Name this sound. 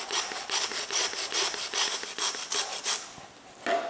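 bone saw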